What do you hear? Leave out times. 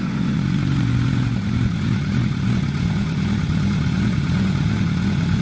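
MV Agusta F4 RR inline-four engine idling in neutral.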